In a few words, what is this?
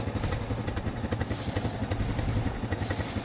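ATV winch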